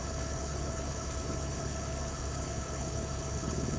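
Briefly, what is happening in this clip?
Steady helicopter noise heard from on board: a constant low drone and hiss with a couple of unchanging tones over it.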